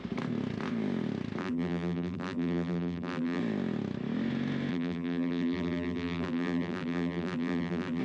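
2019 Yamaha YZ450F's single-cylinder four-stroke engine revved in a sound test: quick blips of the throttle, the pitch rising and falling again and again, with one longer held rev about two-thirds of the way through and sharp cracks between the blips.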